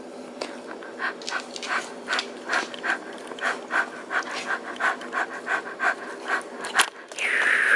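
Small dog (a dachshund) panting quickly in even, breathy strokes, about three a second, while being held for tooth brushing. One sharp click near the end.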